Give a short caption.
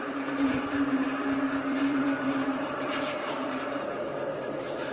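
A machine motor running with a steady, even hum, with a few light clicks over it.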